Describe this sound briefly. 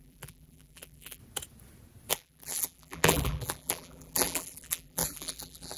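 Scissors snipping through layered, folded printer paper in short, uneven cuts, with paper rustling as the sheets are handled.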